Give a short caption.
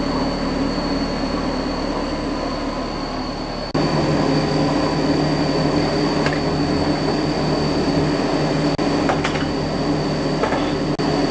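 Steady whir of a 50 W CO2 laser cutter's fans and air pump running during a plywood cutting job.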